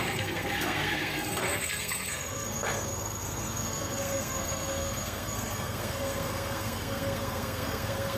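A truck engine running steadily, with a low hum and a thin steady whine. A few sharp knocks sound in the first three seconds.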